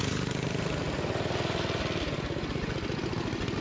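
Small single-cylinder mini bike engine running steadily under throttle as the bike rides along a dirt trail.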